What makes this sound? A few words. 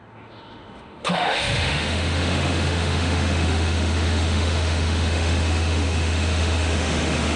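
car engine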